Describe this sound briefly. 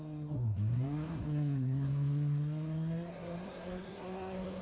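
Off-road 4x4's engine running at high revs, pulling up a muddy hill climb.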